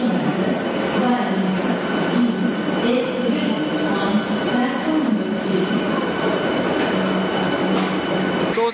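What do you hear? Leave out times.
Vande Bharat Express electric multiple-unit train rolling along the platform as it arrives: continuous rolling noise with a steady electric hum, and voices in the background.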